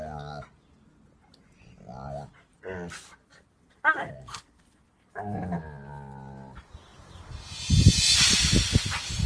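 American Akita dogs making low play growls and grumbling vocalisations in several short bouts, with a sharp click about four seconds in. Near the end a loud rushing noise with low thumps covers everything.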